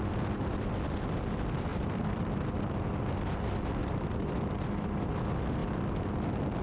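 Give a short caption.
Aerolite 103 ultralight's engine and propeller droning at a steady pitch in cruise, with wind rushing over the open cockpit.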